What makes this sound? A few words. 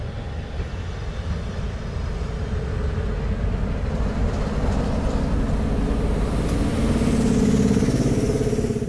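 diesel locomotive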